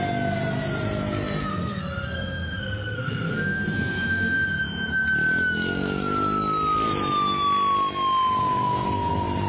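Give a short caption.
A police siren wailing.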